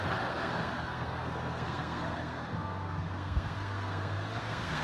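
Steady rushing wash of gentle sea water lapping, with a low steady engine-like hum underneath.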